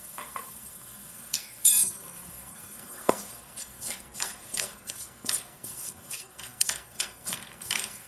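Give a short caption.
A spatula stirring and scraping chilli and turmeric powder into fried onions in a metal pan. A few separate knocks come first.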